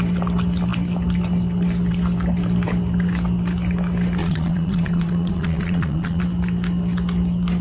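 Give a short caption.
Jindo puppies lapping water from a plastic bowl: many quick, irregular wet licks and clicks of tongues, over a steady low hum.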